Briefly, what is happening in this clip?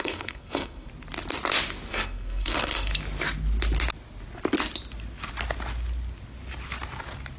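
Slime being squeezed and kneaded by hand, giving irregular sticky clicks and crackling pops.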